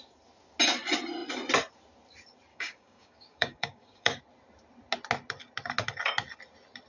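A utensil clicking and knocking against a plastic tub of beaten egg mixture as it is stirred and handled. A quick run of clatter about a second in is followed by scattered single clicks.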